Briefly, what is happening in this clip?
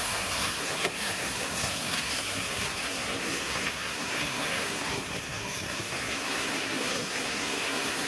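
Steam traction engines running: a steady hiss of steam with mechanical clatter.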